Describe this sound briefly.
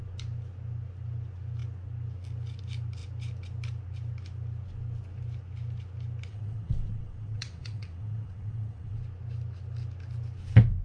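Small clicks and taps of metal parts against the plastic frame of a Penn 320GTi levelwind reel as it is turned and fitted together by hand.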